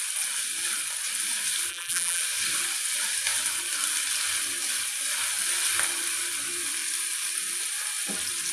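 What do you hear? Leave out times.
Chopped onion, garlic and bell peppers sizzling in hot oil in a steel pan.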